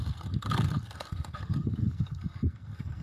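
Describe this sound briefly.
Dried palm frond rustling and scraping as it is dragged over grass, with wind buffeting the microphone.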